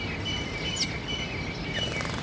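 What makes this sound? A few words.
sparrow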